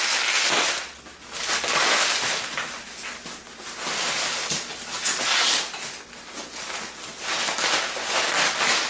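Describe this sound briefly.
Bubble wrap and foam packing sheets rustling and crinkling as they are pulled off by hand, in irregular bursts.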